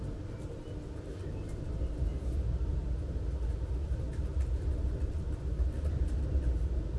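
Low, steady rumble of distant city traffic, growing a little louder about one and a half seconds in.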